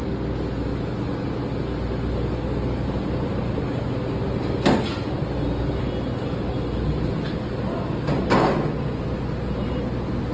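Steady background rumble, with a sharp knock about four and a half seconds in, another a few seconds later, and a longer clatter near the end.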